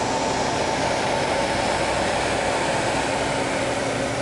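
Steady whir of running machinery, a constant hum with a few fixed tones and no changes or impacts.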